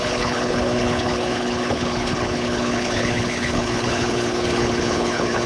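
Boat motor running steadily at low speed, a constant hum of several held tones over a rough rushing noise.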